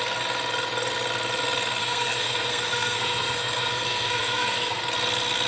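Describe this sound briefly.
Vertical milling machine running steadily.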